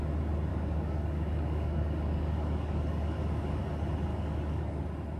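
Steady jet airliner cabin noise: a low engine drone under rushing air, starting to fade near the end.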